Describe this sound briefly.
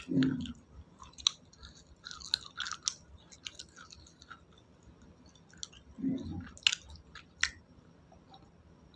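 Close-miked crunchy chewing of raw green salad vegetables.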